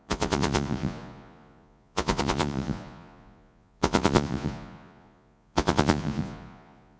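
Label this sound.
machine gun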